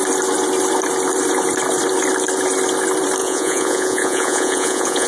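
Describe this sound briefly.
Water running steadily down a model stream bed laid out in an old sluice box, around bricks and rocks, with a steady low hum underneath.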